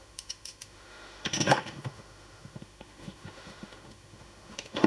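Allen key and steel parts of a hand-built knurling tool being handled and screwed together: light metallic clicks and clinks, with a louder clattering knock about one and a half seconds in and another sharp knock near the end.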